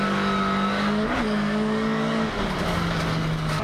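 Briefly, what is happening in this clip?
Ford Cortina race car's engine at high revs, heard from inside the car. Its note rises and falls throughout, with several sharp drops.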